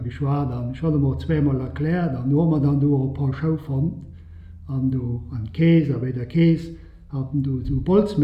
vianden, local dialect
A recording of the local Vianden dialect here spoken as an demonstration by Franz Klasen.
Stereo field indoor recording.
Vianden, lokaler Dialekt
Eine Aufnahme vom lokalen Viandener Dialekt, hier freundlicherweise vorgeführt und gesprochen in einer Demonstration von Franz Klasen. Stereophone Innenaufnahme.
Vianden, dialecte local
Un enregistrement du dialecte local de Vianden, aimablement présenté et prononcé par Franz Klasen. Enregistrement stéréo en intérieur.
Project - Klangraum Our - topographic field recordings, sound objects and social ambiences
Vianden, Luxembourg, 5 October 2011